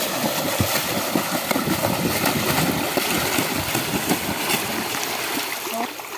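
River water sloshing and splashing around people wading and moving in it, full of small quick splashes, easing off near the end.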